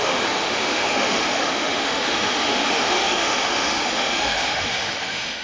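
Freight train of empty container flat wagons rolling past on the rails, a steady noise of wheels and wagons. It fades near the end as the last wagons draw away.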